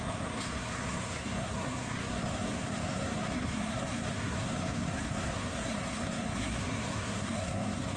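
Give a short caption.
Small gasoline engine of a handheld power screed running steadily at a constant speed.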